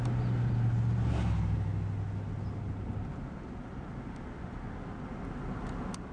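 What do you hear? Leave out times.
Car driving along a road, heard from inside the cabin.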